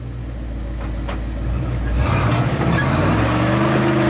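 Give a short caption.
Propane-fuelled International Scout's engine crawling on wet rock.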